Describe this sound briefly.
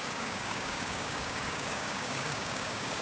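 Shallow floodwater running steadily over the ground in an even rush.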